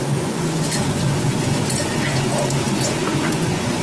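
A few faint, scattered clicks of metal forks and a coin touching as they are fitted together over the rim of a glass, over a low steady hum.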